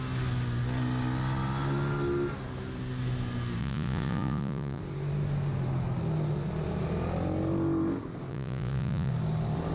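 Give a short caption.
Pit bike single-cylinder engine revving hard from on board, its pitch climbing and falling over and over.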